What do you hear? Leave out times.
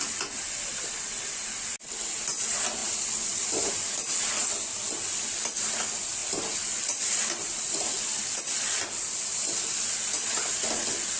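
Drumstick and potato curry sizzling as it fries in a kadhai, with a metal spatula scraping and knocking against the pan as it is stirred again and again.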